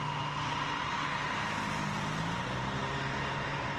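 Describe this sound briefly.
CSX freight train passing.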